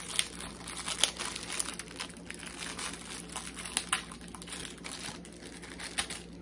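Candy wrapper crinkling and tearing in the hands as a spicy chocolate-covered cherry is unwrapped, a steady run of quick irregular crackles.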